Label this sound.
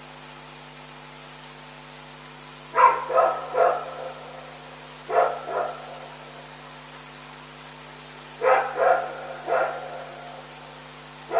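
dog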